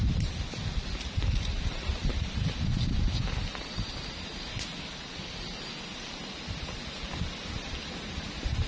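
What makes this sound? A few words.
wind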